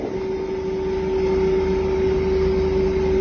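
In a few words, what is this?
boat engine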